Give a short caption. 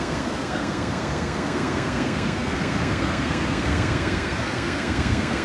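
Ocean surf breaking and washing up a sandy beach: a steady rush of waves that swells slightly a few times.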